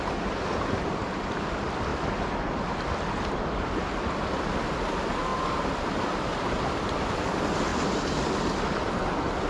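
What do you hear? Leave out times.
Fast river water rushing over rocks in a steady, unbroken stream of noise.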